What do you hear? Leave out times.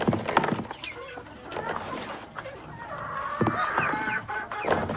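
Many hens clucking and squawking over one another in a hen house, the calls busy and overlapping.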